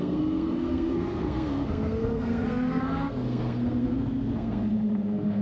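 Motorcycle engine under way. Its pitch rises until about three seconds in, drops, then runs on with a steady, slowly falling note.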